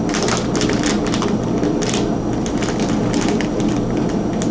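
Soft, irregular crinkling of a clear plastic bag holding small packets of diamond-painting drills as it is handled.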